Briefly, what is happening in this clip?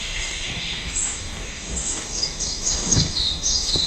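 Songbirds singing in woodland, with phrases of quick repeated high notes coming and going, over faint footsteps on a forest path.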